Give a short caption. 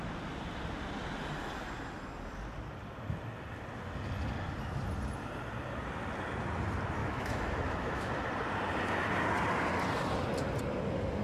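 Trams and road traffic passing along a city street.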